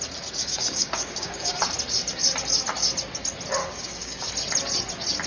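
A flock of small songbirds chirping together, a dense overlapping stream of quick, high, downward-sliding chirps with a few lower notes mixed in.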